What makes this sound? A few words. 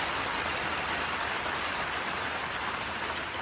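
crowd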